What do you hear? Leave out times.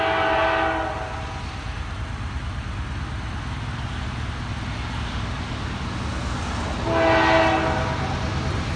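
A Norfolk Southern GE Dash 9 freight locomotive sounds its multi-note air horn for a grade crossing.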